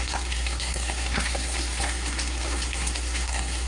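Eggs frying in oil in a non-stick pan: a steady sizzle with scattered small pops and crackles.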